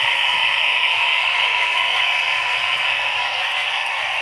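A long rake of model railway tank wagons rolling past on the track: a steady rattle of small metal wheels running over the rails.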